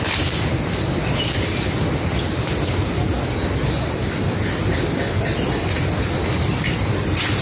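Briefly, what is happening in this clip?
Insects droning steadily on one high pitch, faint, over a low background hiss, with a few light clicks and rustles scattered through.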